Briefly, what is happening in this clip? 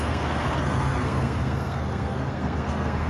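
Roadside traffic noise at a highway crash scene, with a steady low engine hum and a few faint clicks.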